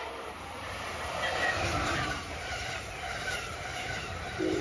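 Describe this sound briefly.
Amtrak passenger train of Amfleet coaches passing close by at speed.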